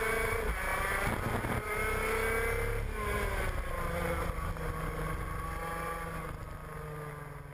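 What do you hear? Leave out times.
Shifter kart's two-stroke engine heard on board at racing speed, its note repeatedly climbing through the revs and dropping sharply at gear changes and corners.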